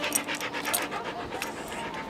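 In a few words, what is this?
dog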